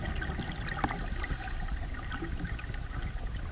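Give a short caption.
Scuba diver breathing through a regulator underwater.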